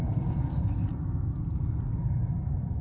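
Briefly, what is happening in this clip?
Steady low wind rumble buffeting the microphone.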